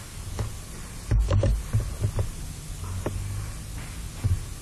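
A few soft, low thumps with faint clicks, scattered and irregular, the loudest pair about one and a half seconds in, over quiet room tone.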